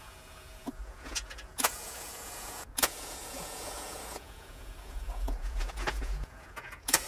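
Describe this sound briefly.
Welding arc joining a stainless-steel tube to mild steel.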